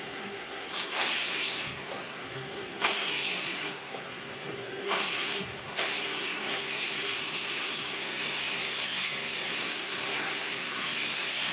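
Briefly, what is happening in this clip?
Vacuum cleaner running steadily with a motor whine, its hand nozzle sucking over velvet sofa upholstery. The suction hiss swells and drops as the nozzle is pressed onto and lifted off the fabric, with occasional knocks of the nozzle.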